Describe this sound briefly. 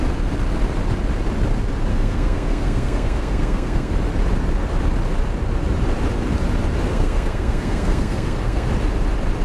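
Heavy wind noise on a motorcycle-mounted camera's microphone at highway speed, about 95–100 km/h: a steady, even rushing with a strong low rumble.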